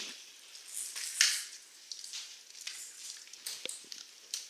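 Wolfdog puppy chewing and gnawing on a plastic vacuum hose: irregular scratchy rustles and clicks, the loudest about one and a half seconds in.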